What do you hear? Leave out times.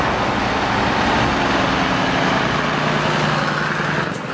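Scania truck engine running steadily as the truck drives slowly past at close range.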